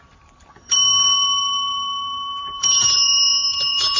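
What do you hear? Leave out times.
Chrome tabletop service bell struck again and again.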